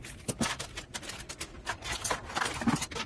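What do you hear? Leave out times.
Metal latch needles clicking and scraping as they are slotted one by one into the plastic needle cylinder of a Dean and Bean sock machine, with loose needles clinking as they are picked up. The clicks come irregularly.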